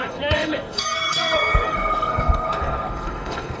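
Boxing ring bell struck about a second in, ringing out and fading over a couple of seconds: the bell ending the round.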